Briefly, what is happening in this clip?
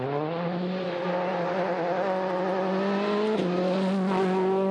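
Rally car engines running hard on a gravel stage.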